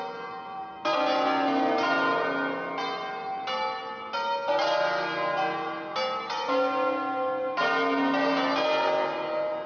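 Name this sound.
church bells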